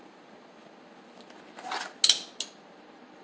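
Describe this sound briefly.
Replica Remington New Model Army revolver drawn from and pushed back into a stiff leather cross-draw holster.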